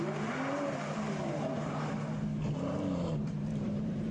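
Aston Martin DB11 engine revving up and dropping back twice as the car pulls away, over a steady low engine drone.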